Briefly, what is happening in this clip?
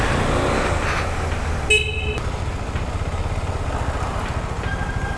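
Steady low rumble of road travel with wind buffeting the microphone, as on a motorcycle ride in traffic.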